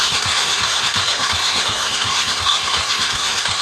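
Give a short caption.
An engine being started.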